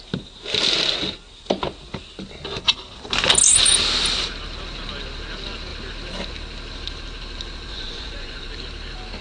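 Handling noise from a body camera held against a window screen: a string of clicks and rustles, the loudest burst about three seconds in, then a steady low hum.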